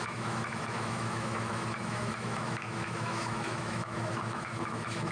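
A cleaver chopping cooked pork on a thick wooden chopping block: irregular sharp knocks. Underneath is a steady kitchen hiss and hum.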